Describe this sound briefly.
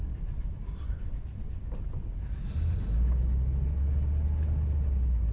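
Steady low rumble of a vehicle being driven, heard from inside the cab.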